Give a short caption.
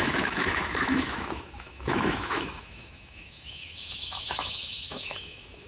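Plastic bottle and ice rustling and clicking as a bottle is pushed down into a soft-sided cooler bag.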